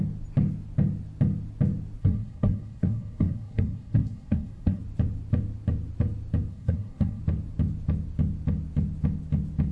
swinging lid of a bin
lid, swinging, rubbish, bin, can, beat